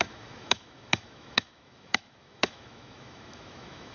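Hammer blows on a steel tool, driving it into the ground to make a hole for a solar path-light stake: six sharp, ringing strikes about two a second, stopping a little past halfway.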